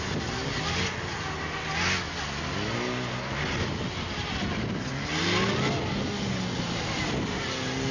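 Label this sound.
motorcycle engine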